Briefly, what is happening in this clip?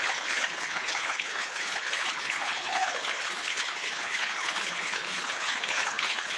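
Audience applauding.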